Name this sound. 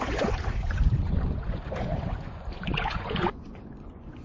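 kayak paddle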